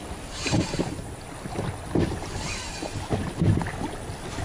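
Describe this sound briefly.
Small wind-driven waves lapping.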